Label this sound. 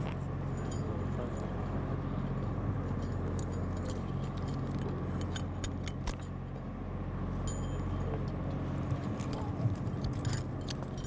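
harness hardware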